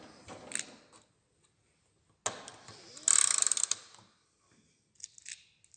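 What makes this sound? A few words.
air rifle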